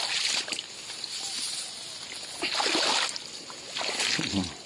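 Splashing and rustling in shallow marsh water and reed stems as a hooked snakehead is pulled out by hand, in three short bursts.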